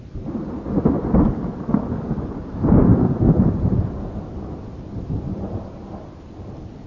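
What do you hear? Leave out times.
A thunderclap.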